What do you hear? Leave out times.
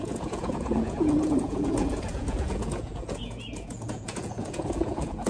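Racing pigeons cooing repeatedly around a loft while young birds are being let in to trap.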